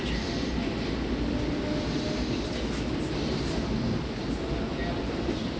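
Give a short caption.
Interior of a Long Island Rail Road commuter train running at speed: a steady rumble of wheels on rail and car noise, with faint passenger voices over it.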